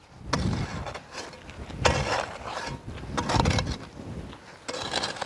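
A hoe scraping and dragging loose, dry earth into a pit, with the soil falling in over a buried parcel: three rough strokes about a second and a half apart, and a weaker one near the end.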